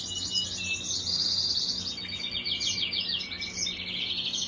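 Caged European goldfinches singing: a continuous run of quick, twittering trills.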